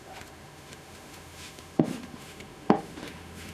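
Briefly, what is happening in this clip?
Fingers patting and pressing soft rice-flour dough flat on a banana leaf: a run of faint, irregular soft taps and leaf crackles.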